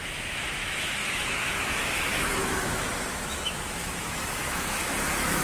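Road traffic noise: a vehicle passing on the asphalt road, its tyre hiss swelling a second or two in and fading, over a steady hiss of traffic. It cuts off suddenly near the end.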